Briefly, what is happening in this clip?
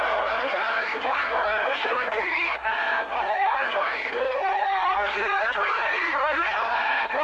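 CB radio receiver playing incoming transmissions.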